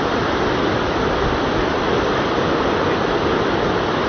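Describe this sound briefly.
River rapids rushing steadily, an even wash of water noise with no breaks.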